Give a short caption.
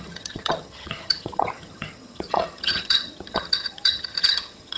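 Ice cubes clinking in a glass tumbler as a straw stirs an iced drink, with sips drawn through the straw.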